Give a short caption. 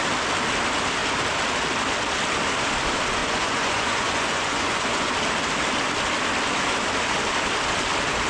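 River water rushing and churning over rock rapids, a steady, unbroken rush.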